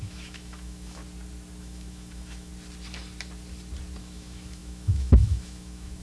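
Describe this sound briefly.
Sheets of paper being handled and shuffled beside a table microphone: faint rustles and clicks over a steady electrical hum.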